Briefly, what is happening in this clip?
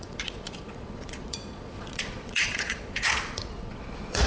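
Eggs being cracked and their shells handled to separate the yolks: a few short, sharp cracks and knocks of eggshell, with small ticks in between.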